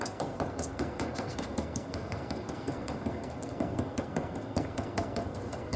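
Quick, light tapping clicks, about four or five a second and slightly irregular, of a paint-dabber bottle dabbing paint onto the raised hot-glue circles on a cardboard paper towel tube.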